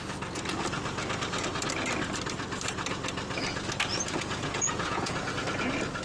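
Red pickup truck's engine running with a steady low drone and irregular sharp knocks; the owner says its noise is why the engine needs replacing.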